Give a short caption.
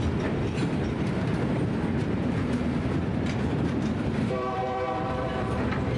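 A long string of freight gondola cars rolling past close by, with a steady rumble and wheels clicking over the rail joints.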